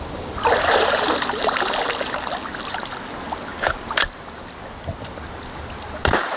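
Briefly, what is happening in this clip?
Water splashing and running off as the Hi-Point pistol-caliber carbine comes out of the creek, two quick metallic clicks of the action being worked.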